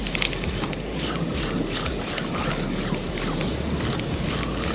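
Spinning fishing reel being cranked, its gears whirring with a run of irregular clicks as line is retrieved.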